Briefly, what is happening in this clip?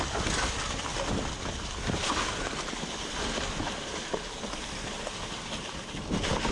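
Hardtail mountain bike rolling fast down a singletrack covered in dry leaves: wind rushing over the camera microphone, tyres crunching through the leaves, and short rattles and knocks from the bike over bumps.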